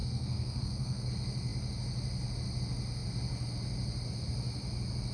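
Night-time chorus of crickets and other insects, a steady high-pitched chirring, over a steady low hum.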